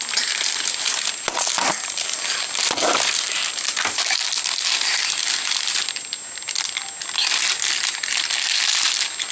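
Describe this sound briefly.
Plastic diaper packaging crinkling and rustling in irregular handfuls as a toddler pulls at it and handles it.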